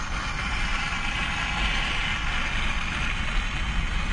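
Steady rumble and hiss of movement along an asphalt road: wheels rolling on the tarmac, with wind.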